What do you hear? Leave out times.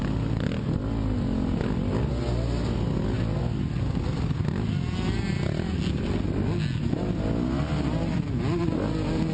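Yamaha YZ250FX four-stroke single-cylinder dirt bike engine running continuously while ridden, its revs rising and falling over and over with the throttle.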